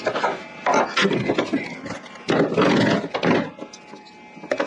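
Irregular knocks, clunks and rubbing from a person climbing a step ladder and handling things, coming in several loud bursts with quieter gaps between them.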